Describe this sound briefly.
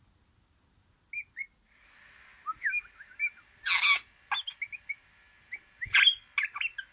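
A caged crimson rosella (Pennant's parakeet) chirping and whistling in quick runs of short, bending notes.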